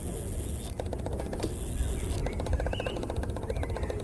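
GWR 14xx 0-4-2 tank locomotive No. 1450 and its auto coach running slowly over curved track: a fast run of light clicks and ticks over a steady low rumble, with two short spells of hiss.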